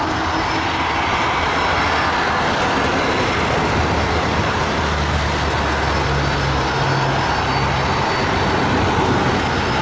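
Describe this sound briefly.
Airbus A300 freighter's two turbofan engines running at low taxi power as the airliner rolls along the ground: a steady jet whine whose tones drift slowly up and down in pitch over a continuous rush of noise.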